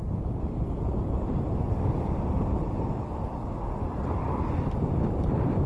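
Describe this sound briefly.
Wind buffeting the microphone of a camera on a moving e-bike, a heavy low rumble with a few faint clicks.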